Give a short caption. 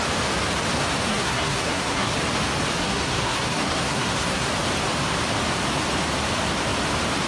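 Waterfall close by: a steady, even rush of white water pouring over rock and crashing into the pool below.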